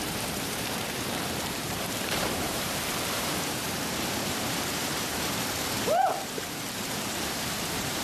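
Steady rush of river water pouring over rocks into a pool, with a short shout about six seconds in.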